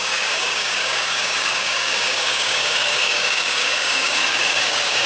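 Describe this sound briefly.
Drive motors and gearboxes of an iRobot Create robot base running steadily as it drives along a wood floor, a continuous whirring with a high whine, starting a moment in.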